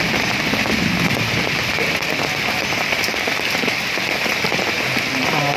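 Steady rain falling, with the irregular sharp ticks of single drops striking hard surfaces close by.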